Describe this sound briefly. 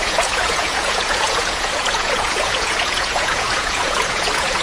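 River water flowing steadily: an even, continuous wash of running water with fine flickers of small splashes and trickles.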